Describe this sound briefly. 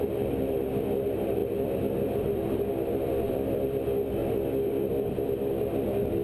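Saab 340's twin General Electric CT7 turboprop engines and propellers droning steadily, heard inside the cockpit as a stack of steady tones over a low rumble.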